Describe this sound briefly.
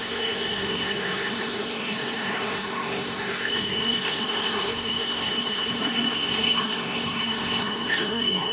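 DeWalt cordless circular saw ripping along a door against a clamped straight edge, running steadily together with a dust extractor drawing sawdust through a hose at the saw's dust outlet.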